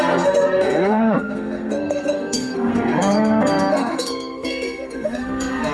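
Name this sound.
cow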